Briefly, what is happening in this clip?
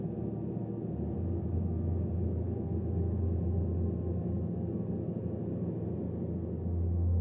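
Aircraft cabin noise in flight: a steady low rumble from the engines and airflow.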